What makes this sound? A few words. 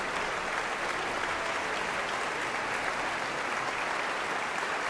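audience applause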